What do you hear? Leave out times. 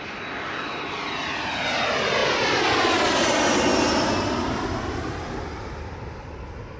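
An airplane passing overhead.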